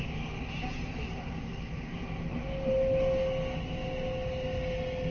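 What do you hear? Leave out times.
Delhi Metro train running at speed, heard from inside the coach: a steady low rumble of wheels on rail, with a thin whine that drifts slightly in pitch.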